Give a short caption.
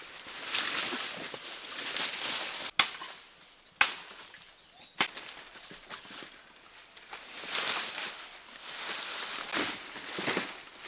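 Dry leaf litter and brittle dried strips rustling and crunching as they are handled, dragged and piled on the forest floor, in uneven swells.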